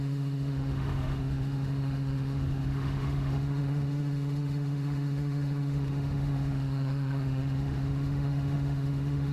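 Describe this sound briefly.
Reptile Aphid X450 quadcopter's electric motors and propellers running, heard from the onboard camera as a loud, steady hum. The pitch wavers and climbs in places as the motors speed up and slow down in flight.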